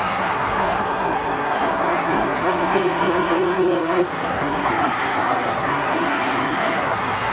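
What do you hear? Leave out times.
Steady roar of dual-carriageway traffic.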